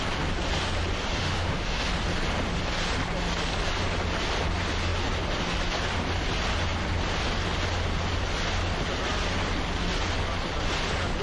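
Motorboat underway: wind buffeting the microphone and water rushing and splashing along the hull in regular slaps, over a steady low hum.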